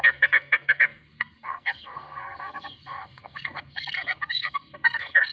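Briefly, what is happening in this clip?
Chukar partridges calling.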